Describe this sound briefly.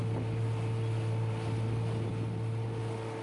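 A small motorboat's engine running steadily under way.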